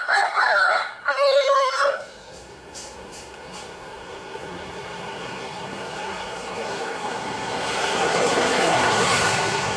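A rooster crowing once at the start, a call of several parts lasting about two seconds that ends on a long falling note. After it, a vehicle passing, its noise swelling to a peak near the end and fading.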